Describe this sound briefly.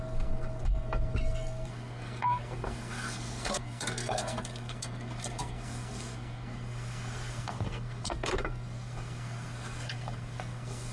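Metal clinks, clicks and knocks of camping cookware being handled on a wooden table: a single-burner gas stove and a hot sandwich maker being fitted together.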